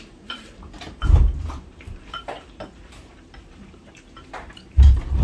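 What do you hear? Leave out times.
Spoons and chopsticks clicking and clinking against bowls and dishes during a meal.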